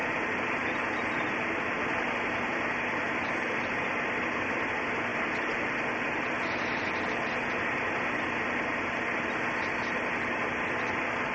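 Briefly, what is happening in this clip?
Steady, even hiss with a faint constant hum under it, unchanging throughout.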